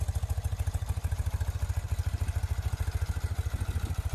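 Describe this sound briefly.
1971 BMW R75/5's air-cooled 745 cc flat-twin engine idling steadily through its twin mufflers. It has a smooth, even rumble, the engine freshly refurbished with rebuilt carburettors.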